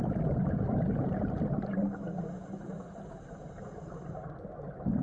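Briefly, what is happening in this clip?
Scuba diver breathing through a regulator underwater.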